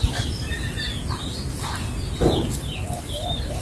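Birds chirping in many short, falling calls, with a soft thud about two and a half seconds in.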